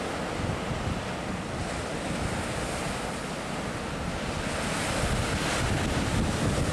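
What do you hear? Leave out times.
Sea waves breaking and washing over a rocky shore in a steady rush of surf, with wind buffeting the microphone in low gusty rumbles.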